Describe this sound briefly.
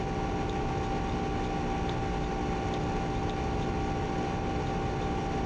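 Steady background hum and hiss with a constant whine, broken by faint scattered ticks.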